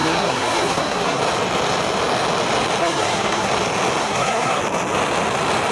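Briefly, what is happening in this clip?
Propane torch on a camp propane cylinder, its flame hissing steadily as it chars the surface of oak.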